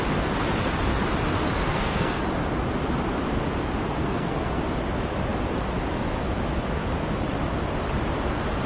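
Fast-flowing river water rushing steadily, a loud, even noise. The highest hiss drops away about two seconds in.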